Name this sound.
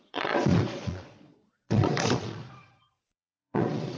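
knocks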